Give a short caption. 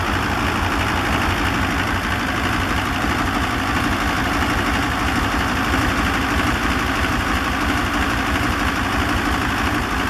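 Guiberson T1020 nine-cylinder, 1021-cubic-inch air-cooled radial diesel engine running steadily, a loud, even stream of firing pulses.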